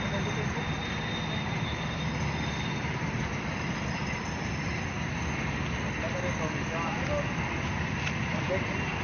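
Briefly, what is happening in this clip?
Steady outdoor background noise with faint, indistinct voices.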